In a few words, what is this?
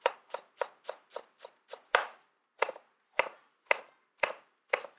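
knife chopping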